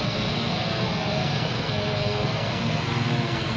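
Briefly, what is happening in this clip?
Heavy dump truck's diesel engine running steadily at a standstill by the road: a low hum with a wavering higher drone over traffic noise.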